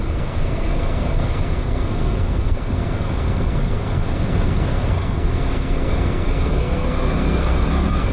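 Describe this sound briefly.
Riding sound of a Suzuki GSX-8S's 776 cc parallel-twin engine, mixed with steady wind rush on the microphone.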